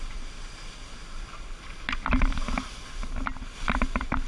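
Skis sliding and turning through wet, slushy spring snow, a steady hissing swish, broken by clusters of sharp clattering knocks as the skis chatter over the rough snow, about two seconds in and again near the end.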